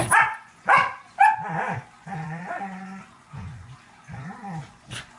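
A dog giving a quick run of about six short, sharp yips and barks, then low, drawn-out, wavering grumbling growls.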